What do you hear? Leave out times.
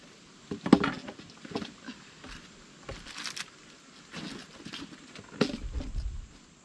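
Machete chopping firewood on a wooden plank.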